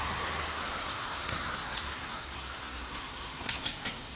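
A faint emergency siren wailing slowly up and then down in pitch under a steady hiss of rain, with a few sharp clicks near the end.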